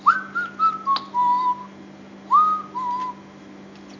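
A man whistling a short tune in two phrases, each sliding up and then stepping down; the second is shorter. There is a small click about a second in.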